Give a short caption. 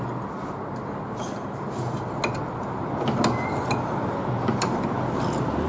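Scattered light clicks and taps of pliers handling a steel knife blade, over a steady low background noise.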